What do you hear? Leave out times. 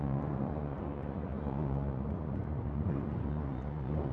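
Small motorcycle's engine running while riding in traffic, its pitch rising several times as the bike speeds up, over a steady rush of wind and road noise.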